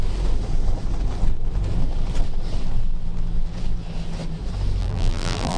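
Wind buffeting the camera microphone in uneven gusts, a loud low-pitched noise that rises and falls throughout.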